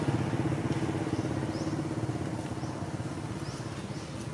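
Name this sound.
vehicle engine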